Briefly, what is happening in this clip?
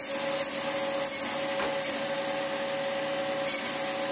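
Electric Minerva meat band saw running with a steady whine, its blade cutting through mutton on the bone.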